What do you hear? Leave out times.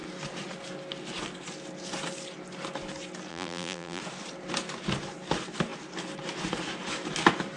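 Stiff paper gift bag being handled and its ribbon closure untied: irregular paper rustling and crinkling with small taps.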